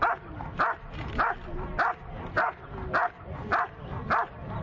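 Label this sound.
dog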